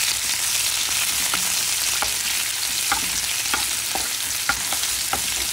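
Sliced red onion and garlic sizzling in hot oil in a frying pan, with a plastic spoon stirring and clicking against the pan every second or so: a tempering (jhaneko) of onion and garlic being fried for nettle soup.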